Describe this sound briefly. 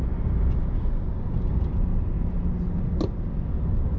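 Steady in-cab drive noise of a pickup working up a long highway grade under tow load: the Duramax 3.0 LM2 inline-six turbodiesel pulling hard under a deep road and tyre rumble.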